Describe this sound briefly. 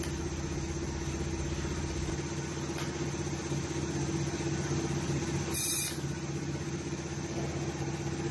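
Robotic arc welder at work: a steady buzzing, hissing arc over the hum of factory machinery, with a few short sharp clicks.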